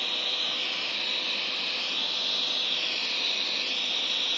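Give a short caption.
Alfawise V10 Max robot vacuum cleaning medium-pile carpet.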